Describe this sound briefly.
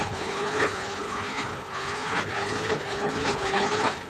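Drift car's engine revving hard, its pitch climbing and dropping again and again, with tyre squeal as the car slides sideways through a drift run.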